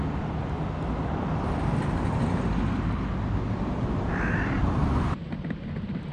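Road traffic noise from passing cars, with a crow cawing once about four and a half seconds in. The sound drops suddenly to a quieter background about five seconds in.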